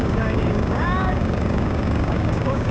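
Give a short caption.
Paramotor's Minari 180 single-cylinder two-stroke engine and propeller running steadily in flight.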